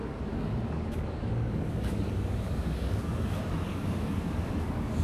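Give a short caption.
Police SUV driving slowly past, a steady low engine and tyre rumble, with wind buffeting the microphone.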